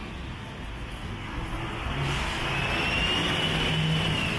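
Traffic on a rain-wet city avenue: a vehicle goes by with tyres hissing on the wet road, swelling about halfway through, along with a thin high whine that rises and then falls away.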